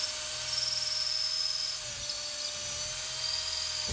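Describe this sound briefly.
A drill with a long bit on an extension boring a pilot hole up through the roof.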